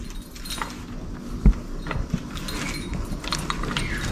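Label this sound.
cradle ornaments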